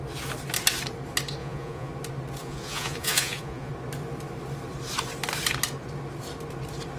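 Oracle cards being turned over and slid off the tops of two decks: a string of short papery swishes and light taps, the longest about three seconds in, over a faint steady low hum.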